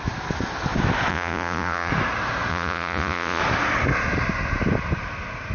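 A car driving past close by: its tyre and road noise swells over the first few seconds and fades after about four seconds. Irregular low thumps of wind buffet the microphone.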